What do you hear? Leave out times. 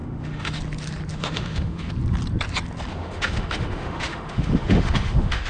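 Wind rumbling on the microphone, with irregular clicks and scuffs from footsteps on the concrete bank and from handling the baitcasting reel while a hooked bass is played.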